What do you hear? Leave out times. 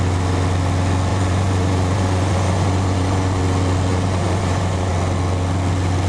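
Cessna Cardinal's four-cylinder piston engine and propeller running at climb power after takeoff, heard from inside the cockpit as a loud, steady, deep drone that holds one pitch throughout.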